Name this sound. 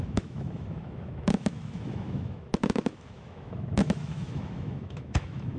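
fireworks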